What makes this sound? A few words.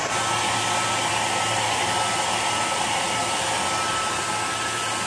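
hair dryer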